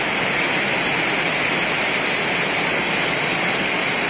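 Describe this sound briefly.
Heavy rain falling steadily on trees and garden, an unbroken rushing hiss.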